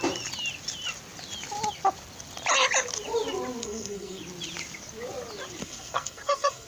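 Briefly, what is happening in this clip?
Village chickens clucking and chirping while they peck feed from a hand.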